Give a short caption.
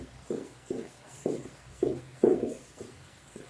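Marker pen writing on a whiteboard: a dozen or so short, faint strokes at an uneven pace.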